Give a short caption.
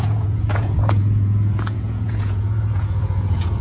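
Frigidaire 5000 BTU window air conditioner running on low with its compressor on: a steady low hum, with scattered light knocks and footsteps.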